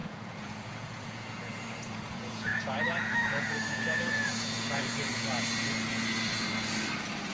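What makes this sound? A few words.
rooster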